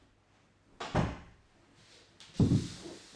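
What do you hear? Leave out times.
Glass-panelled wooden interior door being opened and shut: three sharp knocks with rustling between them.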